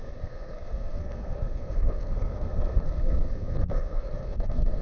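The Viking Polaris expedition cruise ship passing close by: a steady machinery hum over an uneven low rumble.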